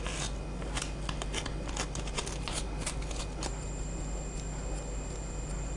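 A quick run of small, crisp clicks and crinkles in the first three seconds, loudest about a second in and again near three seconds: a paper tissue being handled and small scissors snipping the yarn fur of a polymer clay miniature dog. A faint steady high whine starts about halfway through and holds.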